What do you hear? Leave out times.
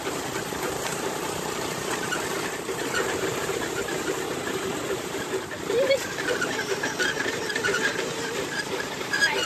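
Go-kart's small petrol engine running steadily as the kart drives along, with road noise from rough ground.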